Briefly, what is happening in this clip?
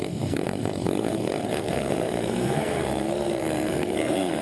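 Motocross dirt bike engine revving hard and close, heard from on board the bike. Its pitch climbs and drops again and again as the rider accelerates, shifts and backs off through the turns.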